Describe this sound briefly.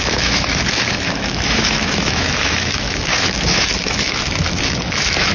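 Plastic courier mailer bag crinkling and tearing as it is slit and ripped open by hand.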